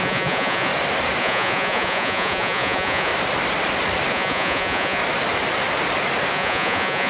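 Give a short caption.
Heavy rain pouring onto a sheet-metal roof and streaming off its edge: a steady, dense hiss.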